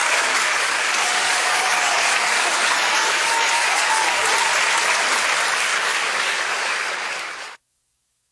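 Applause, steady for about seven seconds, then thinning and cutting off abruptly near the end.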